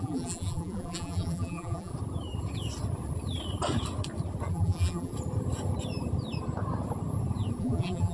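Small birds giving short, high, downward-sliding chirps every second or so over a steady low outdoor rumble. A single sharp click comes a little under four seconds in.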